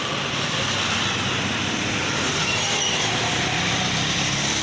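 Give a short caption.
Steady street traffic noise.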